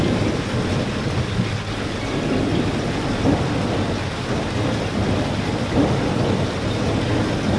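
Steady rain falling on a surface, a dense, even patter heavy in the low end, with a couple of louder drop hits about midway.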